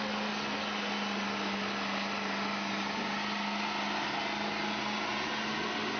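Lifted Ford Super Duty pickup doing a burnout on 49-inch tires: the engine is held at a steady high pitch while the rear tires spin and smoke on the pavement, with a dense rushing noise from the tire spin. The sound stays even and loud throughout, with no change in revs.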